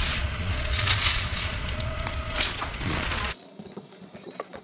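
Crackling, rustling handling noise with a low rumble from a hand-held camera's microphone as it is moved. It cuts off abruptly about three and a half seconds in, leaving a quiet room with a few faint ticks.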